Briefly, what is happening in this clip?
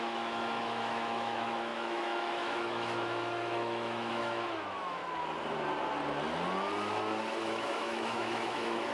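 Stihl BR700 two-stroke backpack leaf blower running at full throttle with a rush of air from the tube.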